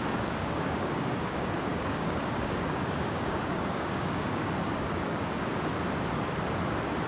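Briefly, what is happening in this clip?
Mountain stream and thin waterfall rushing over rocks: a steady, even rush of falling water.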